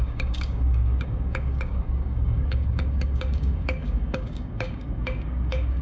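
Light, quick taps, about three a second, each with a short ringing tone, over a low steady hum: a container or tool being tapped to knock fine gold powder out onto a scale.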